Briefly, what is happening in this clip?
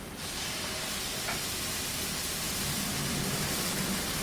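Pancake batter sizzling as it is poured into a hot, oiled frying pan.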